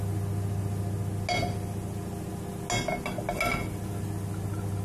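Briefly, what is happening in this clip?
Cookware being handled in the kitchen.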